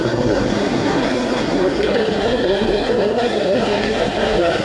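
Handheld butane blowtorch flame running with a steady rushing noise as it heats the steel tubes of a bicycle frame.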